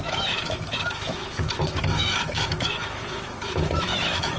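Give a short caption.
Hand-cranked kinetic wire sculpture running: chestnuts and acorns on strings knock together and the wire frame rattles as the crank turns, giving an irregular clatter of small taps and clicks.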